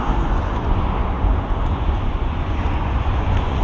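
Wind rumbling irregularly on the microphone over a steady outdoor hiss of background noise.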